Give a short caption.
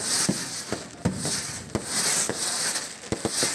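Festival skyrockets launching one after another, each with a short hiss, over a dense run of sharp cracks and bangs from bursting fireworks.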